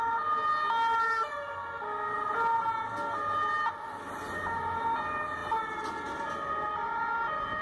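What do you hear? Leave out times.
Two-tone French emergency sirens ("pin-pon") on a convoy of police vans driving past.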